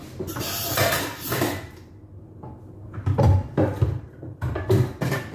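Kitchenware being handled at a sink: a frying pan and plastic cutting boards being moved and set down, with a few sharp clunks in the second half.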